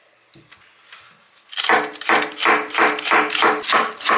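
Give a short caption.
Kitchen knife shredding cabbage on a wooden cutting board.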